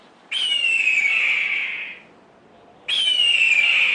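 A hawk giving two long, hoarse screams about two and a half seconds apart, each sliding down in pitch.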